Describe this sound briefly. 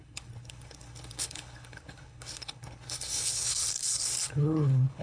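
Clear plastic transfer sheets being peeled off hot-foiled cardstock.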